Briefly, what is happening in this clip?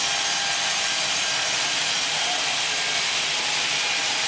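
Large band saw resawing a walnut plank, the blade cutting steadily through the wood with a continuous, loud sawing noise.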